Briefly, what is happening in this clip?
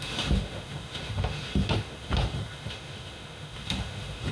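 Kitchen cooking sounds at a steaming aluminium pot of soup: wet, watery handling as leafy greens go into the pot, with irregular knocks and clinks of a spoon against the metal pot.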